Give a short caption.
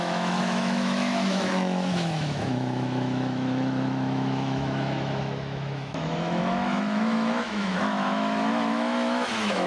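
Ford Escort Mk1 rally cars driven hard on a stage.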